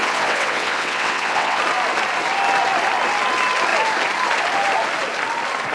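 An audience applauding steadily, with scattered cheers and whoops over the clapping.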